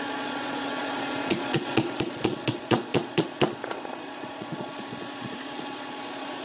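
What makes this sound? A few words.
mallet and chisel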